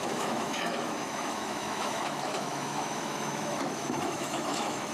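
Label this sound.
garbage truck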